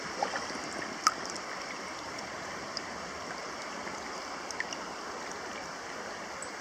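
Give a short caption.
Shallow river water rushing steadily over stones close to the microphone.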